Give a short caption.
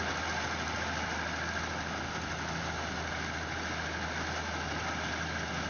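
Vintage tractor engine pulling a tow-behind grain harvester while it harvests, the engine and the harvester's machinery running steadily.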